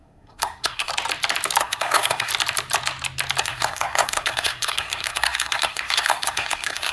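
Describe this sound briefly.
Rapid, continuous typing on a Qwerkywriter typewriter-style mechanical keyboard with round keycaps.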